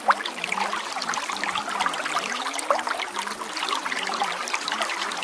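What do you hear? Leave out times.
Running water, trickling and bubbling steadily like a small stream, with many small splashes and no break.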